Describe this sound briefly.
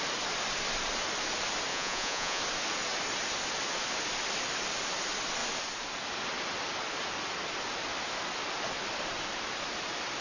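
Waterfall rushing over rock ledges: a steady, dense hiss of falling water.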